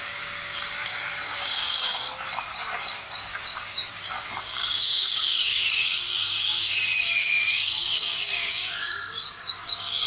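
Cooked vermicelli and its hot water poured from a pot onto a perforated steel strainer plate, splashing and draining through the holes, in a short spurt about one and a half seconds in and a longer pour from about four and a half seconds in. A bird calls over it with short repeated chirps, about three a second.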